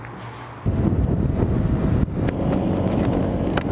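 Wind buffeting the microphone over the running engine of a 125cc scooter under way, cutting in abruptly about a second in, with a few sharp knocks.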